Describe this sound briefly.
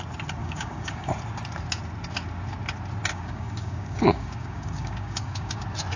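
Light, scattered clicks and scrapes of a small screwdriver probing the rust- and sludge-clogged coolant drain hole of a Chevrolet 350 V8 engine block, over a steady low hum.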